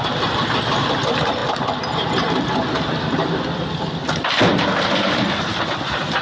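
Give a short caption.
Heavy diesel excavator engine running under load while a SANY SY225 excavator digs broken quarry rock, with rock grinding and clattering.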